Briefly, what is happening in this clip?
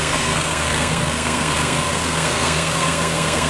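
Mercury 20 hp outboard motor running at a steady cruising throttle, pushing a small boat along, its even hum held at one pitch over the rush of water and wind.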